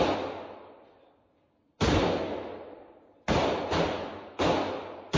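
Seven shots from a Smith & Wesson M&P15 AR-15-type rifle, fired at uneven intervals with a pair close together in the middle. Each one rings out in the long echo of an indoor range. They are sighting-in shots for a newly mounted EOTech sight.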